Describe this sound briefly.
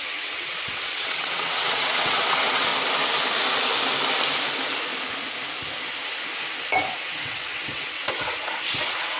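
Pigeon meat and potatoes frying in a metal kadai, sizzling steadily while a wooden spatula stirs and scrapes them, knocking against the pan again and again.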